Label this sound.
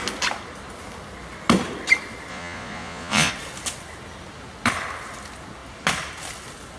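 axe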